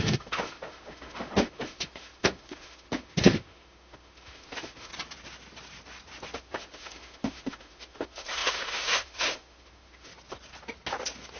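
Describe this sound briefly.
Floor cleaning with a long-handled broom on a tiled floor: scattered knocks, clicks and scrapes.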